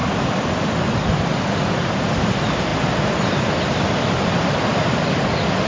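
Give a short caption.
Steady rush of Atlantic surf breaking on a rocky beach, mixed with strong wind buffeting the microphone.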